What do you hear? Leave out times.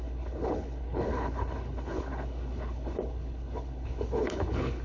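Handling noise of a phone camera being moved and set up on a counter: rubbing, scraping and small knocks against the phone.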